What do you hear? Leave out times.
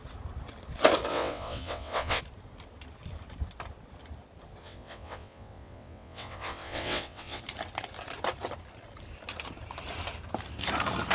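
Clear plastic film crinkling and rustling as it is pulled off a disposable foil barbecue tray, in irregular bursts with scattered sharp clicks and taps from handling the tray.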